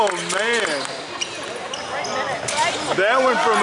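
Basketball bouncing on a hardwood gym floor during play, short sharp knocks, mixed with shouting voices from players and spectators.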